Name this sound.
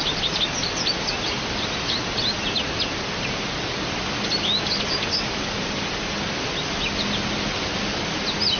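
bird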